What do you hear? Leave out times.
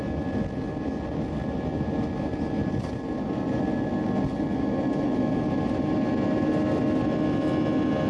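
Cabin sound of an Airbus A320-232 on its takeoff roll: IAE V2527 turbofan engines at takeoff thrust, a steady high whine over a dense rumble.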